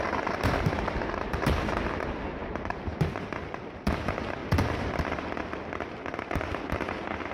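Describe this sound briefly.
Fireworks and firecrackers going off in a loud, dense, unbroken barrage of bangs and crackling.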